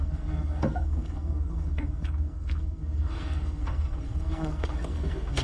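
Motorboat engine running at idle, a low steady drone, with a few faint clicks over it.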